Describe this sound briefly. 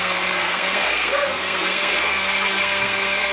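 Countertop blender switched on and running steadily, pureeing a jar of red chile sauce for enchiladas.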